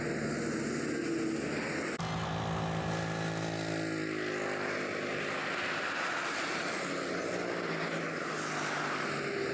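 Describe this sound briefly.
Pakistani buses and a decorated truck passing on a highway, engines and tyres running, with multi-note pressure horns sounding short tunes.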